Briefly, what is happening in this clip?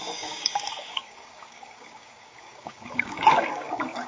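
Scuba diver breathing through a regulator underwater.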